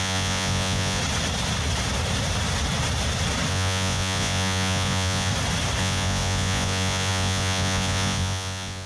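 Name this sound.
waterfall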